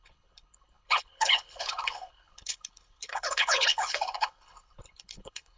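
A woman's voice in two short, high-pitched, unintelligible stretches, about a second in and again near the middle, with quiet between and after.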